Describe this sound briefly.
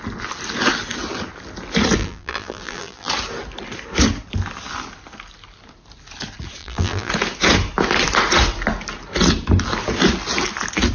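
Hands kneading and stretching glossy slime mixed with clay, giving dense irregular sticky clicks.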